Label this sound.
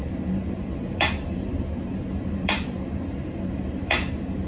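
metronome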